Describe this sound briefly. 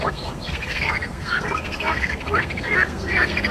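Frogs calling faintly.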